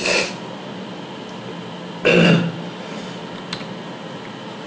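A man clearing his throat twice, a short one at the start and a louder one about two seconds later, with a few faint computer-keyboard clicks in between.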